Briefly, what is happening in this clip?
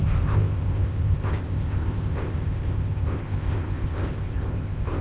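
Vintage electric train running on the track: a steady low rumble of wheels and motors, with irregular clicks and knocks as the wheels cross rail joints and points.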